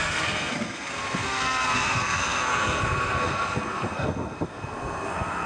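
Glow engine of a fast homemade RC airplane, an O.S. Max .120, running at speed in flight. Its pitch drops as the plane passes, rises again about one and a half seconds in, and the engine sounds duller and fainter from about three and a half seconds in as the plane flies off.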